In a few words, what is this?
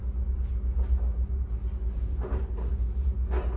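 knocks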